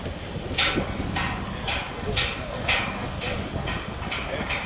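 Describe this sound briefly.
Wind buffeting the handlebar-mounted microphone of an electric wheelchair handbike as it rides along, with a steady low rumble.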